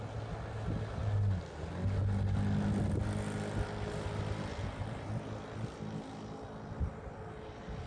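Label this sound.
RC boat engine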